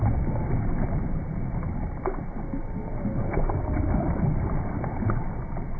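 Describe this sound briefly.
Water splashing and churning as a cocker spaniel plunges into a river and swims through the current, heard slowed down.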